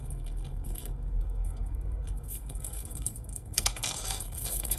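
Metal chains and beads of costume jewellery clinking and jangling against each other as a tangled piece is worked loose by hand from a pile. There are scattered small clicks, with a denser burst of jangling about four seconds in.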